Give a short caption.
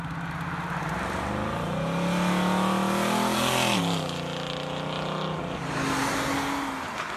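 A run of cars accelerating hard past one after another, their engines revving up through the gears, the pitch climbing and dropping back at each shift.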